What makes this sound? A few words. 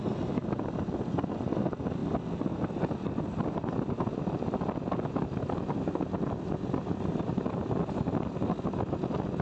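motor scooter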